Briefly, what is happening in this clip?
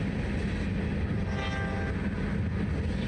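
Steady rumble of a car driving at speed alongside a freight train of empty hopper cars, the road and rail noise mixed together.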